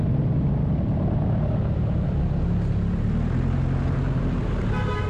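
Motorbike engine running at riding speed in city traffic, with low wind rumble on the microphone; the engine note climbs a little past the middle. Near the end a brief steady high-pitched tone sounds.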